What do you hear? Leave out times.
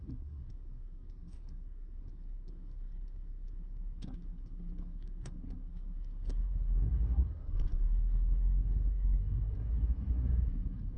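Citroën BX 14's 1.4-litre petrol engine heard from inside the cabin while driving in town.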